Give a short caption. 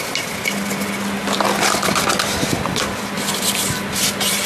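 Stiff brush scrubbing a wet alloy wheel rim coated with baking soda and lemon juice: short, intermittent scratchy strokes in clusters, over a faint steady low hum.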